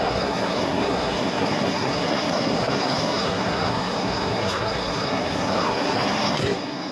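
Diesel running through a fuel pump nozzle into a truck's tank with a steady rush, then one sharp click near the end as the nozzle shuts off, after which the noise drops.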